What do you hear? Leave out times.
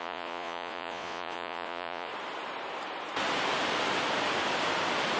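Steady rushing of a whitewater mountain river, an even noise with no distinct events.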